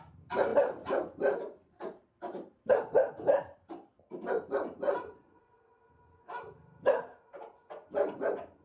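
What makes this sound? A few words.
dog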